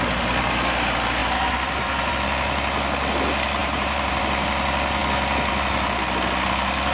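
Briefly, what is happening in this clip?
1975 International Farmall 766's six-cylinder diesel engine running at a steady low speed while the tractor is driven slowly around.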